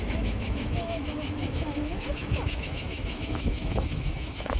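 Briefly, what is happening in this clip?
Chorus of insects singing.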